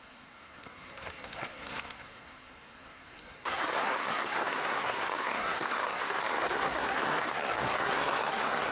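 Heavy rain falling steadily. It starts abruptly about three and a half seconds in and drops to a lighter level near the end. Before it come a few soft rustles of tent fabric being handled.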